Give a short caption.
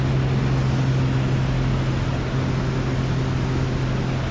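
Pitts aerobatic biplane's piston engine and propeller running at steady power, heard from on board under heavy wind rush. The engine note shifts a little in pitch several times as the plane manoeuvres.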